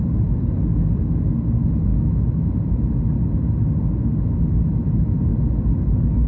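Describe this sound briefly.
Steady airliner cabin noise: a constant low rumble of the engines and airflow, with a faint steady tone above it.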